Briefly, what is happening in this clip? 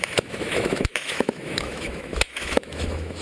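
Boots crunching and sliding on loose rock and gravel down a steep stony slope.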